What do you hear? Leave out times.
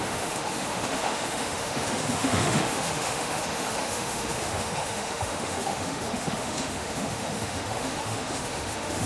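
Muddy floodwater rushing in a torrent: a steady roar of churning water.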